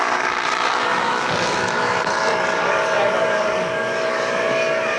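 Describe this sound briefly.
Radio-controlled model airplane engine running in flight, a steady high whine that slowly fades as the plane flies farther off.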